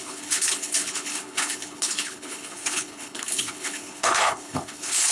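Crisp dried apple chips and plastic food-dehydrator trays being handled: light clicks and rattles of the chips and trays, with a louder plastic clatter a little under three-quarters of the way in and a plastic rustle near the end.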